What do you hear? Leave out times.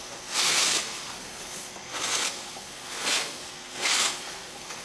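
A hand scooping and stirring granular incubation substrate in a styrofoam box.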